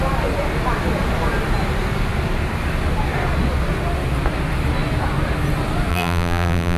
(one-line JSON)
{"title": "Shengping St.Yilan City - Walking in traditional markets", "date": "2014-07-05 09:07:00", "description": "Walking in traditional markets, Traffic Sound, Hot weather\nSony PCM D50+ Soundman OKM II", "latitude": "24.75", "longitude": "121.75", "altitude": "17", "timezone": "Asia/Taipei"}